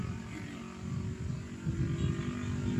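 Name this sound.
wind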